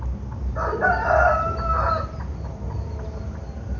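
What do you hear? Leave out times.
Outdoor bird chorus of small birds chirping over a steady high-pitched drone.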